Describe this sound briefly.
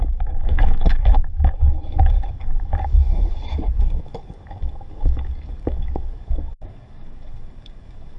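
Muffled underwater sound picked up by a speargun-mounted camera: a steady low rumble of water.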